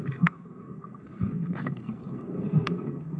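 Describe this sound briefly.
Muffled underwater water noise around a submerged camera.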